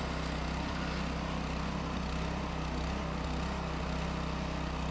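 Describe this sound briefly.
Harbor Freight Predator 212 single-cylinder four-stroke engine (212 cc, 6.5 hp) on a John Deere 826 snowblower, running steadily.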